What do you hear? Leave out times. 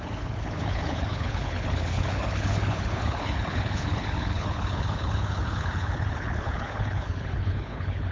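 Diesel engines of heavy construction machinery running steadily with a low rumble.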